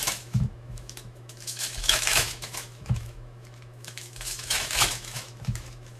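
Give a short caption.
Foil wrappers of Donruss Optic baseball card packs crinkling and tearing as packs are opened and handled, in irregular clusters of crackles, over a steady low hum.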